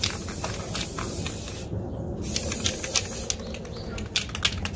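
Aerosol spray paint can spraying in short hisses that stop briefly about two seconds in. A quick run of sharp clicks comes near the end.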